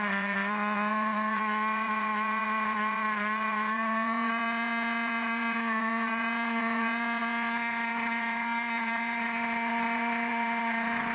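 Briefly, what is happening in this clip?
Small Cox two-stroke glow engine on a propeller-driven tether car, running flat out with a steady high buzz.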